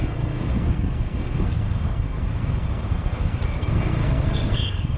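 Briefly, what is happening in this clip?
Motorcycle riding through busy city traffic: a steady low rumble of wind and engine on the microphone, with short horn toots a few times.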